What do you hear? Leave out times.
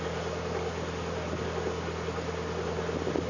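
Narrowboat's engine running steadily as the boat cruises slowly along the canal, a constant low hum.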